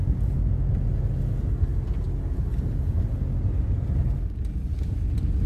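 A vehicle driving along: steady low rumble of engine and road noise, with no distinct blasts.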